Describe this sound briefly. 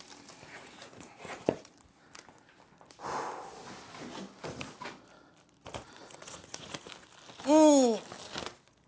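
Plastic packaging wrap crinkling and rustling in irregular spells as the parts of a new office chair are unwrapped.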